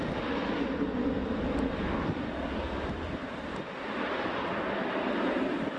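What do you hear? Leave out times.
Jet airliner passing close by.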